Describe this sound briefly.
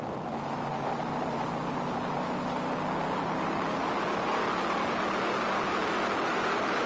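Factory Five race car's engine heard onboard from the open cockpit.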